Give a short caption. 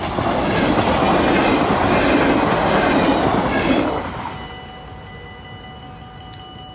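NS double-deck electric train (VIRM) passing at speed.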